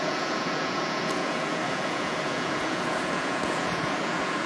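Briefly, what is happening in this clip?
Steady, even background hiss.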